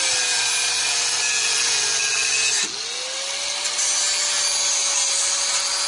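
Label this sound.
hammer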